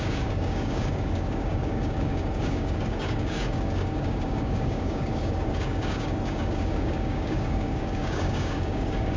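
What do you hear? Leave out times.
Diesel locomotive moving along the track as heard from its cab.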